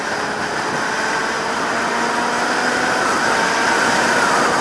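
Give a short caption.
Wind rushing over a camera mounted on a 2003 Yamaha YZF600R Thundercat at motorway speed.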